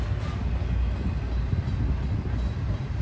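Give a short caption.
Double-stack intermodal freight train rolling past: well cars loaded with containers make a steady low rumble of wheels on rail.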